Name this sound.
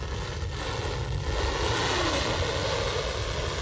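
plastic wrap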